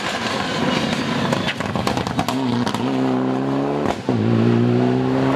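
Rally car going by at speed and accelerating away, with sharp crackles as it passes. Its engine note then rises through a gear, breaks at a shift about three and a half seconds in, and climbs again.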